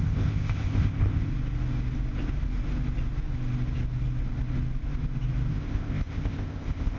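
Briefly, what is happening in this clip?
Heavy racing trucks' turbo-diesel engines running in a pack at rolling speed, heard from on board. It is a steady, loud, low drone whose pitch shifts a little.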